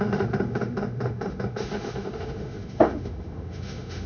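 Kitchenware being handled: a rapid rattle of about six beats a second that fades over the first two and a half seconds, then one sharp clink with a short ring about three seconds in.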